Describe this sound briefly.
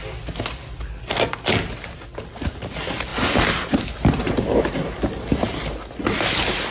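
Parcel being unpacked by hand: a plastic carrier bag crinkling, packing tape on a cardboard box being sliced with a box cutter and torn, and the cardboard flaps pulled open, with irregular rustles and sharp knocks throughout.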